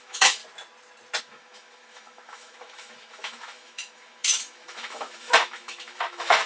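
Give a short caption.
Knocks, clatter and scrapes of MDF boards and tools being handled and stood against a wall.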